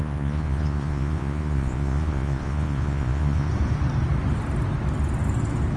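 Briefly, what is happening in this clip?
Steady low rumble of distant traffic, with a few faint bird chirps.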